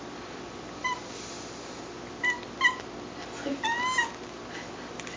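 Domestic cat making short, high chirping calls that sound like dolphin clicks: three quick chirps, then a longer one that bends up and down in pitch.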